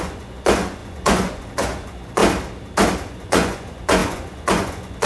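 A batter-filled multi-cavity cake pan being rapped down on the counter ten times in a steady rhythm, a little under twice a second, to knock air bubbles out of the batter.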